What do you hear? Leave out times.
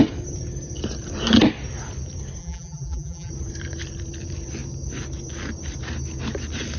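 Danco fillet knife cutting and scraping along a triple tail's rib bones and skin, with irregular sharp knocks and scrapes as the blade and fish hit the bamboo cutting board. A steady high-pitched insect drone runs underneath.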